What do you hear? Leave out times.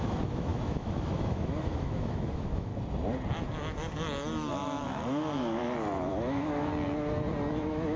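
KTM 250 SX two-stroke motocross engine revving hard through the gears, its pitch climbing and falling again and again as the rider accelerates, shifts and backs off around the track. A steady rush of wind and track noise sits under it.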